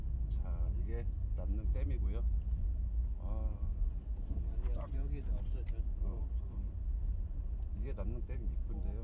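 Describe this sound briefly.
Vehicle driving along an unpaved dirt road: a steady low rumble of engine and tyres.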